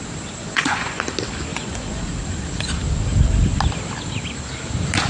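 Scattered sharp clicks and light thuds of a baseball player's footsteps as he runs across outfield grass, over a low rumble of wind.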